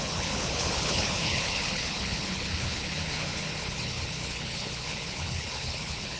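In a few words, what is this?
rushing water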